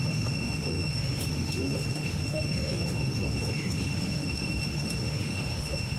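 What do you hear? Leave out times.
Outdoor ambience: insects keep up a steady high-pitched drone over a low rumble.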